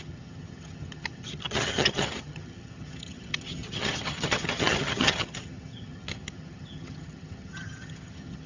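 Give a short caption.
Knife spine scraped hard along a ferrocerium rod in four bouts of quick scrapes, showering sparks onto wood shavings that fail to catch without fat wood.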